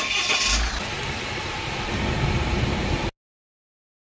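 A 2021 Tata Safari's 2.0-litre four-cylinder diesel engine being started by push button: a brief whirr of the starter, a thump as the engine catches about half a second in, then the engine running and growing louder. The sound cuts off abruptly near the end.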